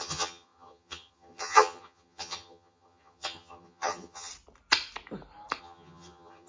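Wet sucking and lip smacks as fingers are licked clean of stew after eating by hand. An irregular string of sharp smacks, the loudest about one and a half seconds in.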